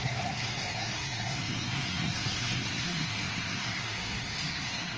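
A steady mechanical hum with an even hiss, running without a break.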